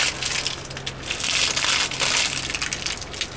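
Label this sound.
plastic bag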